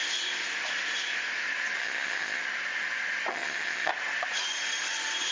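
Automatic cross-cut saw running steadily as it cuts wooden slabs into firewood lengths. A few knocks sound as wood comes through, the sharpest about three and a half seconds in.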